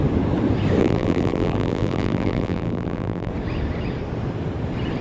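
Ocean surf washing and breaking against the rocks, a steady rushing noise, with wind buffeting the microphone.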